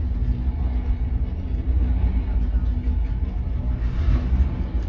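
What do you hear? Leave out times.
Vintage Porsche race car's engine idling with a steady low rumble, heard from inside the cockpit.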